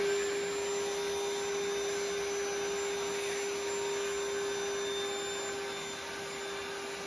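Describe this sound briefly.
Vacuum cleaner running with a steady whine, its hose nozzle held at a freshly drilled wall-plug hole to suck out the drilling dust as it is blown from the hole.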